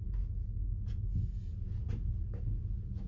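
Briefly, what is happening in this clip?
Steady low rumble inside a moving cable car cabin as it runs along its cable, with a few light clicks and knocks.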